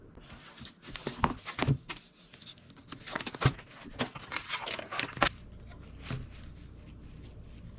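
Cardboard box and packing being handled and opened: a run of rustles, scrapes and knocks for about five seconds, then only a faint steady low hum.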